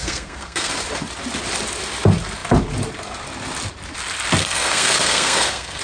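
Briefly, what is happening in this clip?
Clear plastic packaging rustling and crinkling, with cardboard scraping, as a benchtop metal bandsaw is lifted from its box and unwrapped. Several sharp knocks and thumps come as the saw is handled and set down.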